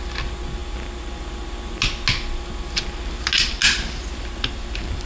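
Ratchet-head torque wrench tightening transmission case bolts to 8.7 foot-pounds: a handful of sharp metallic clicks spread out over several seconds, the loudest about four seconds in.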